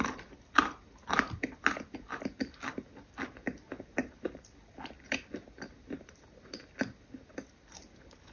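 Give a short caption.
Close-miked chewing and biting of a dry, crumbly white chunk: irregular crisp crunches and mouth clicks.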